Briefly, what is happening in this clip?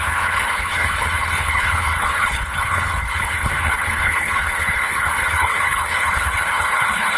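Formula Vee race car's air-cooled Volkswagen flat-four engine running hard at racing speed, heard from on board. Its note rises and falls through gear changes and corners.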